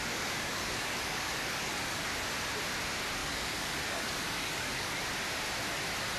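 FlowRider surf simulator's sheet of water rushing steadily over the ride surface: a loud, even rush of water with no break.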